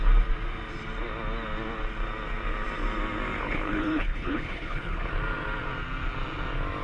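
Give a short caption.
Motocross motorcycle engine heard from on board while racing, revving up and dropping back repeatedly as it accelerates and shifts through the corners.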